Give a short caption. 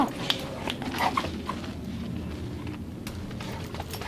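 A pit bull puppy and an adult pit bull playing: a run of short clicks and scuffles, with a few brief dog noises.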